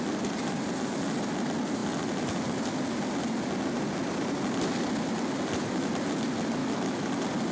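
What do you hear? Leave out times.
Massed fireworks rockets being set off: a dense, steady rush of launching rockets and crackle, with no single bang standing out.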